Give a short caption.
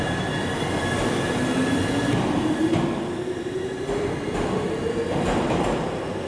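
Toyama Chitetsu 10030-series electric train pulling out of the station.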